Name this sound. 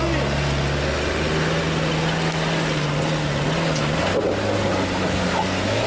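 SUV engine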